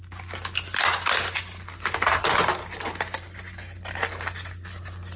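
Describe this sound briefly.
Packaging being torn open and crinkled by hand.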